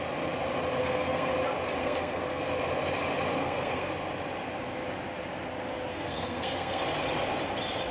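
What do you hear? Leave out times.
Cat 336 Next Generation hydraulic excavator working: its diesel engine runs steadily under load while its steel tracks clank and squeal as it travels.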